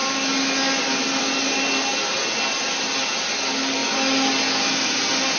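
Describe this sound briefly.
Handheld Dustbuster vacuum switched on.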